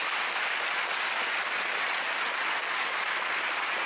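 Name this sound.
audience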